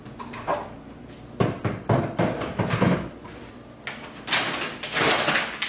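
A wooden kitchen cabinet door pushed shut, with several sharp knocks about one and a half seconds in. Then paper packaging rustles as it is handled, through the last couple of seconds.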